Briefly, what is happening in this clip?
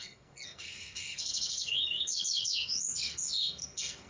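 Double-collared seedeater (coleiro) singing: four clear notes each falling in pitch.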